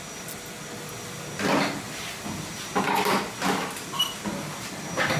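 A grooming comb drawn through an Airedale Terrier's wiry head coat in a few short, scratchy strokes, with quiet gaps between them.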